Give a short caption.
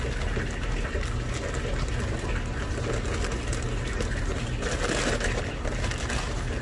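Thin clear plastic bag crinkling and rustling as the board and its wire leads are handled and unwrapped.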